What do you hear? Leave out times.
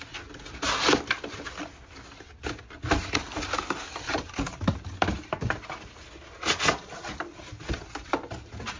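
Corrugated cardboard box being broken down by hand: flaps pulled apart and folded with irregular scraping, creaking and rustling, and several louder knocks of cardboard against cardboard.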